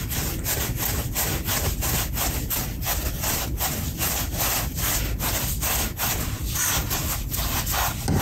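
Hands rolling and shaping soft bread dough on a flour-dusted wooden board: faint, soft rubbing strokes a few times a second, with a slightly louder knock near the end.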